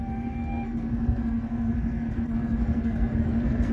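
Ikawa Line DD20 diesel locomotive idling at the platform: a steady low engine rumble with a constant hum.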